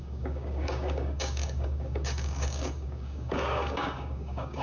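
Hand ratchet wrench clicking in short, irregular runs, with metal tools knocked and set down on a table.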